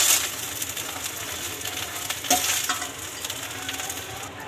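Okra sizzling in mustard oil in a steel kadai, the sizzle fading as the pieces are lifted out and dropping away near the end, with a couple of light knocks partway through.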